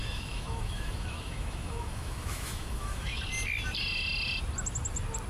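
Songbirds singing over a low steady rumble: a short chirpy call at the start, a buzzy trill about three seconds in, and a quick run of five high ticks near the end.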